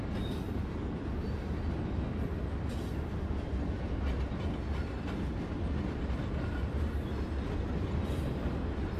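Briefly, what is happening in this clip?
Freight cars rolling past on jointed track.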